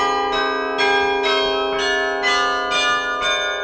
Huy, Belgique - Huy carillon
The Huy carillon, a very old Hemony instrument, played by Gauthier Bernard. It's so cold he's playing with mittens.